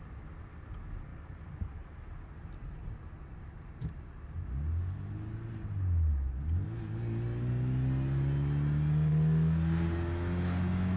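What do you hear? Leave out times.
Wartburg 353's swapped-in, longitudinally mounted 1.3-litre engine, heard from inside the cabin, revving up through the gears.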